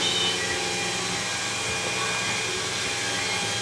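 A steady low mechanical hum with faint hiss, unchanging throughout.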